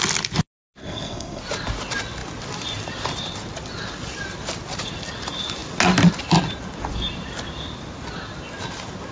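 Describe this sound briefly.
Hands squeezing and kneading foam-bead slime (floam): a dense crunching and crinkling of the beads. After a cut it goes much quieter.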